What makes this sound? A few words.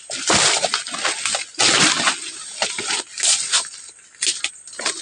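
footsteps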